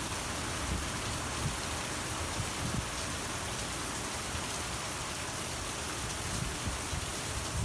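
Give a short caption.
Heavy thunderstorm rain pouring steadily. A few brief low rumbles swell up over it.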